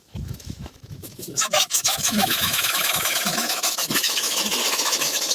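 Camel's milk being squirted by hand into a steel bowl of frothy milk. After a couple of quieter seconds it becomes a loud, fast, rhythmic hissing spray as the streams hit the foam.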